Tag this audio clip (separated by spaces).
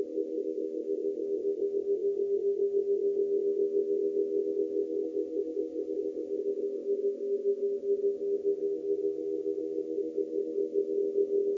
experimental pm sam